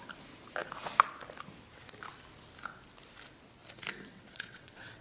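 Puppy gnawing a large bone, with irregular sharp crunches and cracks of tooth on bone, the loudest about a second in.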